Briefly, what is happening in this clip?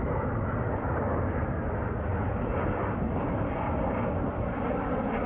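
Fighter jet engine roar as the jet flies in on approach with its landing gear down.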